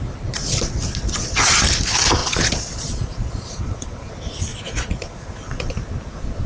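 Paper pages of a thin picture book being turned by hand: a rustle of paper, loudest about one and a half to two and a half seconds in, then a few fainter rustles as the page is smoothed down.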